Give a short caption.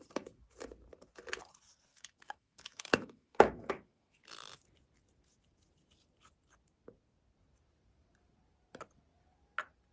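Close-up handling noise.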